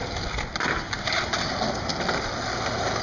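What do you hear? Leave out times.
Skateboard on concrete: scattered sharp clacks of the board hitting the ground, with wheels rolling.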